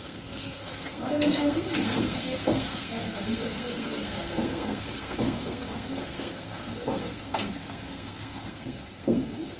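Food sizzling as it fries in a pan on a gas stove while it is stirred, with a few light clinks of the utensil against the pan.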